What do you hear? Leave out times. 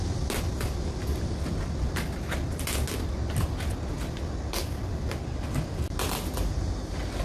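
Crisp napa cabbage leaves being pulled off the head and dropped into a stainless-steel mesh colander: a scattering of sharp snaps and crackles over a low steady hum.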